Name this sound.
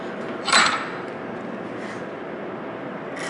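scraping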